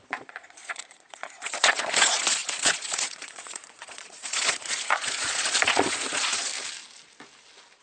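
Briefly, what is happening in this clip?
Plastic shrink-wrap being torn and crumpled off a cardboard box by hand.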